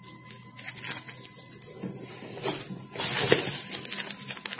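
Plastic packaging bags rustling and crinkling as they are handled, with a louder rustle about three seconds in.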